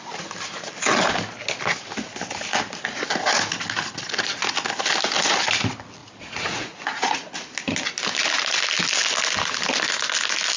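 Foil blind-box pouch and its cardboard box crinkling as they are handled and opened. After a short lull midway there is dense, near-continuous foil crinkling for the last few seconds as the pouch is worked open.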